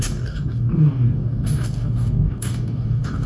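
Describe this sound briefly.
Close-up biting and chewing of crispy fried lemon pepper chicken wings, with many short, sharp crunches scattered throughout.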